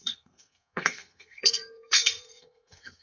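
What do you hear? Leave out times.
Metal spoon tapping repeatedly on a flower-shaped bath bomb mold to loosen the bath bomb inside: a quick, irregular run of sharp clicks and clinks, a few of them ringing briefly.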